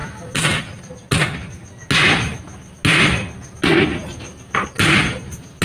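Hammer blows on a truck tyre's steel rim and tyre tool, struck by hand to break the bead and work the tyre off. The strikes come about once a second, each sharp and fading quickly.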